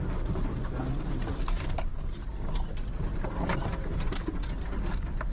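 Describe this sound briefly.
Inside the cab of a Toyota Hilux driving slowly over a rough, overgrown bush track: a steady low engine rumble under constant rattling, clicking and knocking from the body and interior, with scrub brushing against the vehicle.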